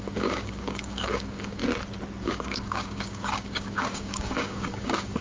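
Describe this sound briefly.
A person chewing a mouthful of food close to the microphone: a faint, irregular run of small clicks and crunches.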